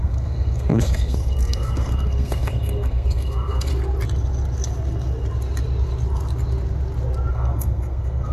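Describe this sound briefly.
Baby rabbits nibbling and shuffling among cauliflower leaves: faint scattered soft clicks and rustles over a low steady hum.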